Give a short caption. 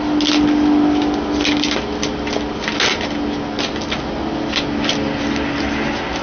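A deck of tarot cards being shuffled and handled by hand: irregular soft snaps and flicks of card stock at uneven intervals, over a faint steady low hum.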